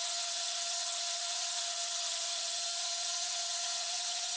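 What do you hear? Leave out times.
Gerima SMA 40-P portable beveling machine's electric motor running under load while its milling head cuts a notch into the edge of a steel plate. It makes a steady high whine over a hiss of cutting, and the pitch dips slightly a few times as the load changes.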